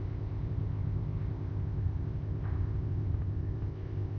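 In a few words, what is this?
machine hum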